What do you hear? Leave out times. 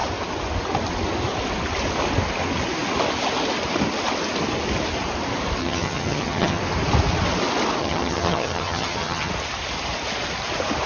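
Shallow river riffles rushing and splashing over rocks: a continuous whitewater noise that swells and eases as the kayak runs through the rough water.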